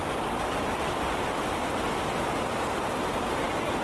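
A steady, even rushing noise of wind and water, with no distinct sounds standing out.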